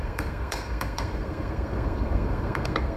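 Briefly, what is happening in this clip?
Beurer humidifier running with a steady low hum and a faint steady tone, now working after its contact fault was repaired.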